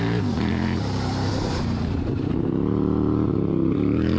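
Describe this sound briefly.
Engine of a 100 HP modified Power Wheels 4x4 revving up and down over and over as it is driven hard, heard from close behind, under a constant rushing noise.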